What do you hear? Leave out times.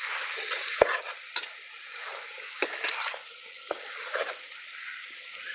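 Chicken pieces and masala frying with a steady sizzle in a metal kadai, stirred with a metal ladle that scrapes and clinks against the pan.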